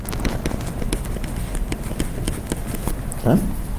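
Tablet stylus tapping and scratching on the screen during handwriting: an irregular run of sharp clicks, a few a second. A short, rising voiced sound comes about three and a half seconds in.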